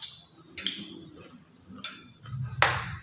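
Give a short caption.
Eating at a table: a spoon and fork clinking and scraping on plates in a string of sharp clicks.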